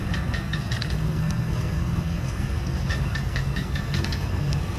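House gecko (Hemidactylus) calling: two runs of quick, evenly spaced chirps, about seven a second, one at the start and another about three seconds in. A steady low hum runs underneath.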